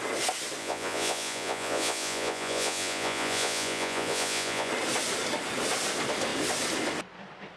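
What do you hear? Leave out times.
Large steam locomotive passing close at speed: a loud rush of running gear, wheels and steam hiss with a regular clatter.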